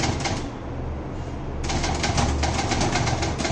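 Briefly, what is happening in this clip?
Fast, continuous typing on a Facit office typewriter.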